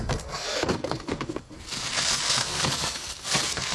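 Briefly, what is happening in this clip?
Rustling and crinkling as a hand pushes through artificial pine garland and a plastic bag in a plastic storage tote.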